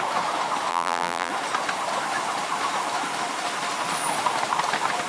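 A 7¼-inch gauge miniature steam locomotive and its ride-on passenger car running along the track: a steady hiss from the engine, with the wheels clicking over the rails.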